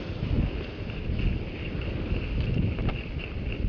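Wind buffeting an action camera's microphone as its wearer slides down a groomed ski slope: a low rumble that swells and drops in uneven gusts.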